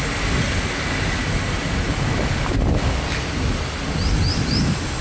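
Steady low rumble of wind on the microphone and road traffic on the bridge overhead. About halfway through comes one loud thump, and shortly after it three short high chirps.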